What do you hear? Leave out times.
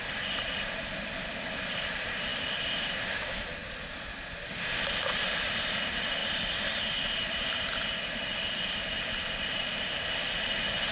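Steady rush of airflow over a paraglider's riser-mounted camera in flight, with a few light clicks.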